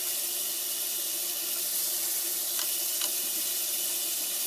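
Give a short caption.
Onion masala sizzling as it fries in a nonstick pan.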